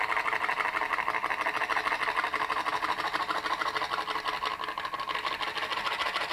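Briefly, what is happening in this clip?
Toy pop-pop boat's little steam engine running.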